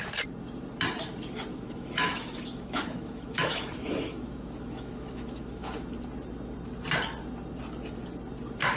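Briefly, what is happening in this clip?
A dog eating dry kibble from a stainless steel bowl.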